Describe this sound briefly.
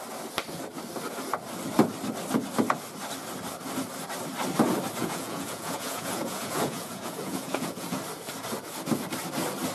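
Steady abrasive scraping and rubbing on a boat's hull, going over the sides before painting.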